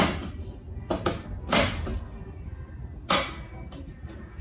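Parts of a collapsible metal table frame clinking and clicking as they are handled and fitted together: about seven irregular sharp knocks, the loudest about one and a half seconds in, some with a short metallic ring.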